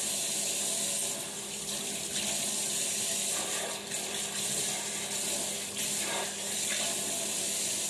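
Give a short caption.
Kitchen tap running steadily into a stainless steel sink, with a few sharp knocks from items handled in the sink.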